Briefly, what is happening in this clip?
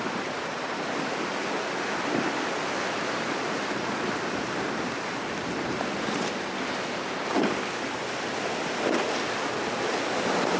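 Steady rush of ocean surf and wind noise on the microphone, broken by a few short sharp thumps.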